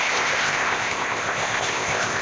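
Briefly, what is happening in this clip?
Shallow stream running over rocks: a steady rush of water, with faint voices underneath.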